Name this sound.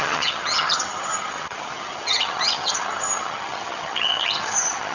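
birds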